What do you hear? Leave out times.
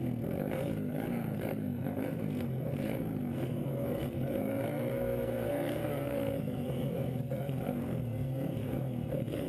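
Small air-cooled four-stroke single-cylinder dirt bike engine, a Honda CRF100 with a 120 big-bore kit, revving hard with the helmet-mounted microphone close to it. Other pit bikes run alongside. The engine note rises and falls in pitch as the throttle and gears change.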